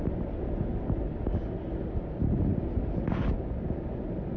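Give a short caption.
Rustling and handling noise close to the microphone.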